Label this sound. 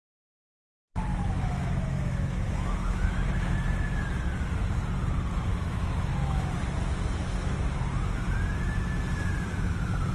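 ambulance siren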